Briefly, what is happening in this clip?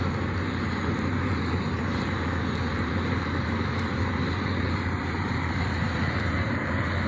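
Propane torch burning steadily with a constant rushing noise as its flame blasts into a stack of firewood to light it.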